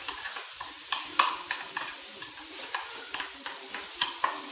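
A spoon stirring a thick mayonnaise sauce in a small bowl: wet scraping with frequent, irregular light clicks of the spoon against the bowl.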